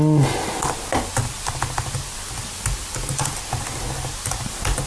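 Typing on a computer keyboard: scattered, irregular keystrokes while code is being edited, after a short hummed "mmm" right at the start.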